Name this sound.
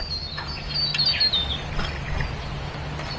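spring gate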